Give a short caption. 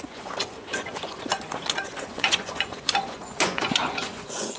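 A person eating stir-fried rice noodles with chopsticks: repeated slurps of noodle strands and chewing, with many small clicks in between.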